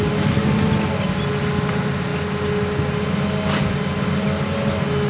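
Hitachi Zaxis 200 crawler excavator's diesel engine running steadily while the boom and bucket dig into the soil.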